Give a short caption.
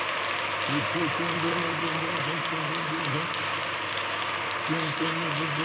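A large congregation clapping steadily, a continuous even patter of many hands.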